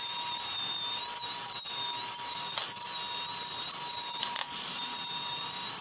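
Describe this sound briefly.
A vacuum pump runs with a steady hum. After a cut and a short lull, a handheld rotary tool whines at a high pitch that wavers as its bit bores into dog biscuits.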